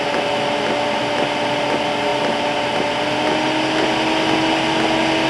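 Chinese diesel heater's combustion air blower fan running with a steady motor whine that rises slightly in pitch about halfway through as the fan speeds up during the heater's start-up phase.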